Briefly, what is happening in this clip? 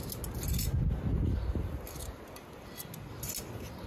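Metal tongs clicking and scraping against a large black saj pan as grilled vegetables and meat are lifted onto a plate: scattered sharp clinks.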